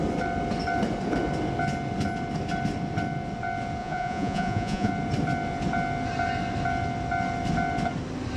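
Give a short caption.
Japanese level-crossing warning bell ringing in a steady repeating ding, over the wheels and running gear of a JR Kyushu 817 series electric train clattering slowly over the rail joints as it passes.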